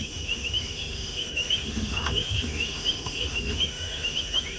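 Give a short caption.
A steady, fast-pulsing high trill from a night chorus of insects.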